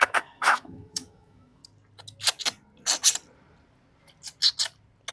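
Close-up eating sounds: biting and chewing a grilled tilapia head, with sharp crunches and mouth smacks coming in three short bunches.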